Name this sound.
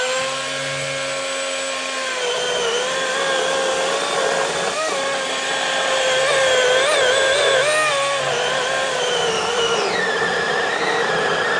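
chainsaw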